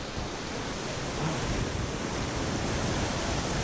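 Rough inlet water churning and washing against the jetty rocks in a steady rush, with wind rumbling on the microphone.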